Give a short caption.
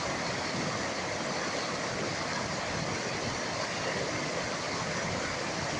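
A rocky mountain stream rushing through small rapids between boulders: a steady, unbroken noise of white water.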